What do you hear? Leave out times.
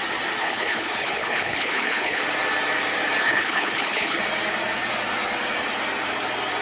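Small electric drive of a model operating car wash accessory running steadily as it moves the model car along its track. It makes an even mechanical hum and hiss with faint steady tones and no sudden events.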